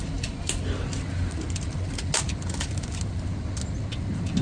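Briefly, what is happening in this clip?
Sharp cracks and crackles of a dried fruit's brittle shell being broken and picked apart by hand over a steel bowl.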